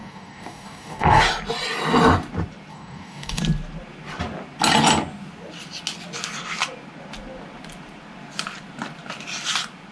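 Kitchen handling sounds of salad-making: a sharp knock about a second in, then scattered clatters, rustles and scrapes as cherry tomatoes go into a ceramic bowl and a metal spoon scoops a spread onto the salad.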